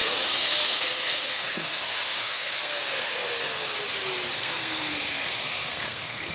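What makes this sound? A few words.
electric motor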